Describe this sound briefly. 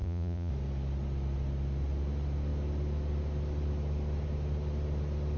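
Propeller aircraft engine running steadily with a low hum.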